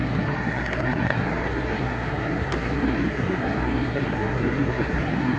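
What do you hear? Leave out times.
KiHa 189 series diesel train running, its engines droning low and steady while the overall sound builds gradually louder.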